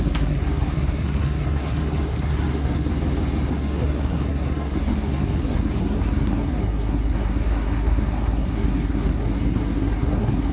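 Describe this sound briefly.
A vehicle engine idling, a steady low hum.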